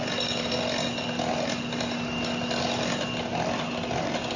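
Handheld electric mixer running steadily, its beaters whirring through chocolate cake batter in a glass bowl.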